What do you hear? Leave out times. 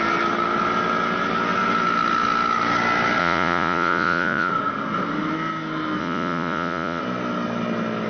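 Suzuki Satria FU 150's single-cylinder four-stroke engine, heard from on board the moving bike, its pitch rising and falling repeatedly as the rider works the throttle and gears, over wind and road noise.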